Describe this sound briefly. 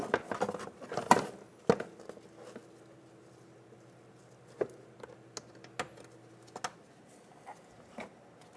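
Plastic wheel-well splash shield being pressed and worked into place by hand.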